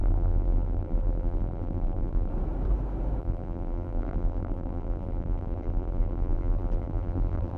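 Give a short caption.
Road and engine noise of a moving car heard inside its cabin.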